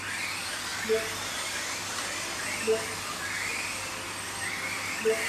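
Several Kyosho Mini-Z scale radio-controlled cars racing, their small electric motors whining and rising and falling in pitch with throttle. A few short beeps sound over the motors.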